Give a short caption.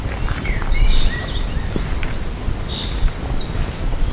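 Several songbirds singing, with short varied chirping and warbling phrases overlapping one after another.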